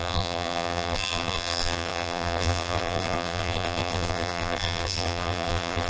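A spatula stirring and scraping through a pan of sauce cooking on the stove, with a few short scrapes against the pan about a second in and twice near the end.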